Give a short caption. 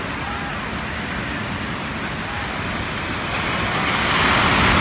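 Ocean surf breaking over rocks below a cliff.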